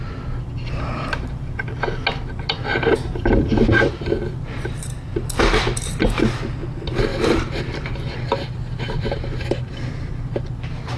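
Handling noise from a camera being moved and repositioned: scattered clicks, knocks and rubbing, loudest around three and a half and five and a half seconds in, over a faint steady low hum.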